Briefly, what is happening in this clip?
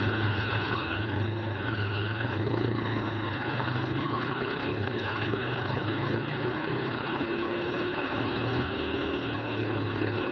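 KTM 990 Adventure's V-twin engine running steadily under way.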